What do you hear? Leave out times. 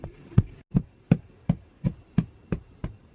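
A short wooden log pounded repeatedly onto loose soil in a seed bed, tamping it firm.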